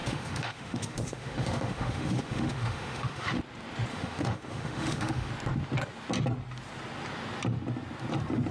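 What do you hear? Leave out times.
Screws being driven with a screwdriver into the plastic body plates of a hexapod robot kit, with the parts handled.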